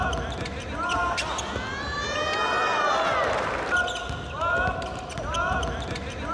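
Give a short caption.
Basketball bouncing on a hardwood gym floor, with sneakers squeaking as players run and cut.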